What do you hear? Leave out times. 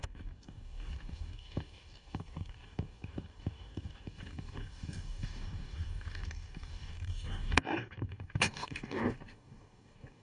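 Skis scraping and chattering over hard, wind-packed snow.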